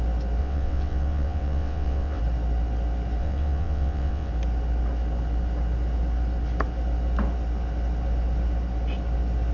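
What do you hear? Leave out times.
A steady low hum runs throughout. Over it come a few faint, scattered clicks as small parts of a switch assembly are handled and fitted together.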